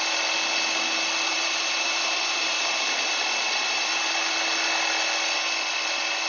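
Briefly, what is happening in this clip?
Metal lathe running while a number 20 twist drill in the tailstock chuck bores a tap-size hole into turning stainless steel bar stock.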